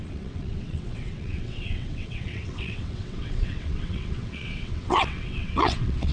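Small dog barking twice, two short sharp barks about two-thirds of a second apart near the end, over a low steady rumble.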